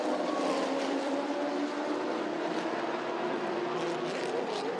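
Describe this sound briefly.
A pack of late model stock car V8 engines at full throttle, many engine notes rising and falling together as the field races through the turns.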